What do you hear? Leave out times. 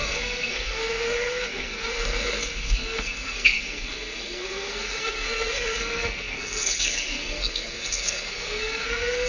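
Electric go-kart motor whining, its pitch rising each time the kart accelerates out of a corner, over and over. Short tyre squeals come in as the kart slides through the turns.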